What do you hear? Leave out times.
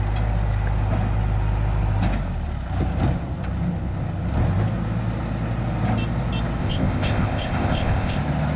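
Kubota DC-105X combine harvester's diesel engine running with a steady low drone.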